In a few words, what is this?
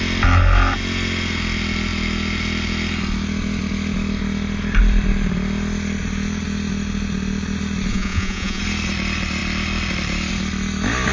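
motorcycle engine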